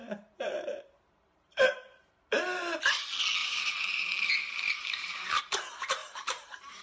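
A man crying loudly: a few short choked sobs that die away, a sharp gasp about one and a half seconds in, then a long, strained wail from about two and a half seconds in that fades near the end.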